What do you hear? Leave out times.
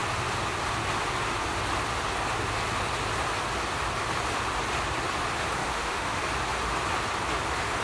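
Steady, even hiss of background noise with no distinct events.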